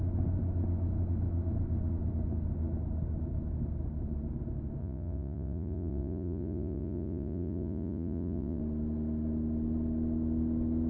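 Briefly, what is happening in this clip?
Honda CB1300's inline-four engine running steadily under way, heard from on board.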